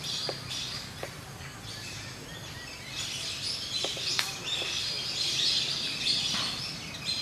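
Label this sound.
birds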